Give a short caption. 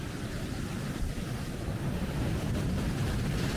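Storm noise.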